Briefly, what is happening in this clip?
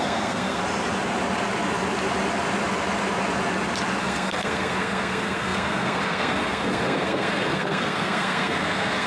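Steady outdoor car-show lot ambience.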